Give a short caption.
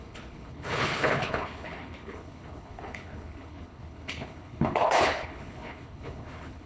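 Handling noises from unpacking shopping by hand: paper and cardboard packaging rustling and knocking.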